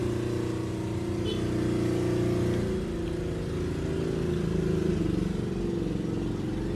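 An engine running steadily, a low drone whose pitch pattern shifts slightly about three seconds in.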